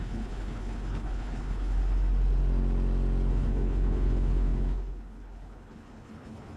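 Car-audio SPL burp: a 45 Hz bass tone from twelve Shok Triton 12-inch subwoofers in a sealed 4th-order enclosure, heard from outside the vehicle. It swells over about three seconds, holds at full level with a buzzing edge for about two and a half seconds, then fades away.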